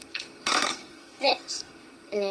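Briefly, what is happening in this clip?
Handling of cardboard craft pieces: a few light clicks.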